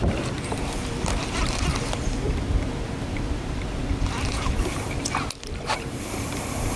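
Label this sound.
trolling motor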